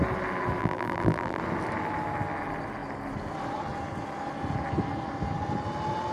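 Electric dirt bike's motor and drivetrain whining on the move over tyre and wind noise, the whine dropping in pitch as the bike slows and rising again as it picks up speed near the end.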